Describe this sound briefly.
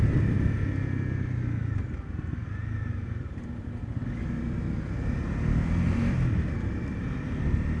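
Single-cylinder engine of a Honda CB300F motorcycle riding in stop-and-go traffic, its pitch climbing several times as it pulls away and works through the gears, over wind and road noise.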